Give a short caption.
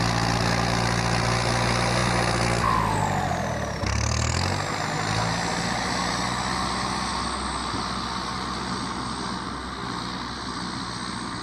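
Kubota tractor's diesel engine fitted with a loud aftermarket exhaust, running under load as it works soil.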